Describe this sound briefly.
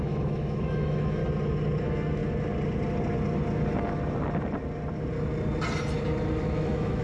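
Purse seine fishing boat's engine and deck machinery running steadily, a loud low drone, with a few sharp knocks over it.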